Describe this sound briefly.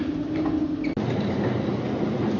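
An electric spiral dough mixer hums steadily as it kneads dough.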